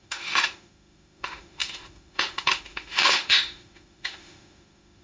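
Sharp mechanical clicks and clacks from a CO2 blowback airsoft pistol being handled, its slide and stick magazine being worked. It is an irregular run of a dozen or so snaps, with the loudest pair about three and a half seconds in.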